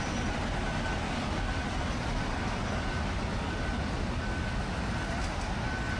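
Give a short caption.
Reversing alarm of a Ford F-550 emergency service truck giving a steady series of evenly spaced single-tone beeps as the truck backs up, over the steady rumble of its engine running.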